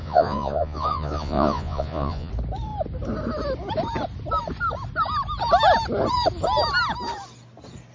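A litter of Labrador retriever puppies whining and yipping: many short, high, arching cries overlapping one another, cutting off suddenly near the end.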